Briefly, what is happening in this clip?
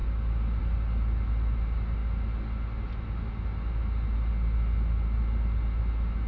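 Airbus A310 in its climb after takeoff, heard from inside the aircraft: a steady, loud, deep rumble of engines and airflow with a few steady tones above it.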